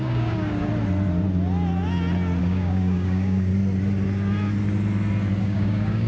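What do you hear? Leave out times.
Several kartcross buggies' engines racing together, revving hard, their pitch climbing and dropping again and again over one another.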